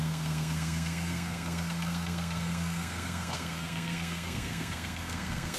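Engine of a rice harvester converted to carry rice sacks, running steadily at idle with a low, even hum. It starts just after the beginning and cuts off abruptly near the end.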